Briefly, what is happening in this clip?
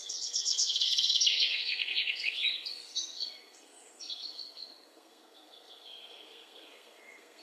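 Songbirds singing in bouts of rapid, high chirps and trills, with quieter chirping between the bouts.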